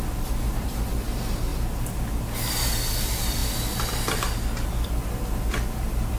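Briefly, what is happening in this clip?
A steady low hum.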